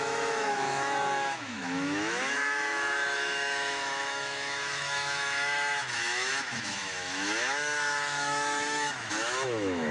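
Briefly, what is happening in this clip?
1996 Polaris triple snowmobile's three-cylinder two-stroke engine running hard while spinning donuts. Its pitch swoops down and back up a few times as the revs drop and climb.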